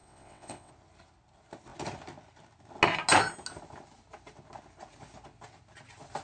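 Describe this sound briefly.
A cardboard model box and its white inner packaging being handled and slid about on a wooden tabletop: irregular scraping and rubbing, broken by several sharp knocks as the packaging meets the table.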